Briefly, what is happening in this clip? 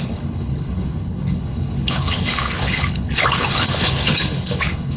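Wooden chopsticks stirring chicken pieces and rice in water in a stainless steel electric pressure cooker pot.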